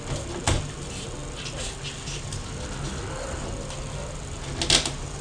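Toothpick scratching short strokes through dried black paint on a homemade scratch art board, over a steady low hum. A few sharp knocks come through, the loudest near the end.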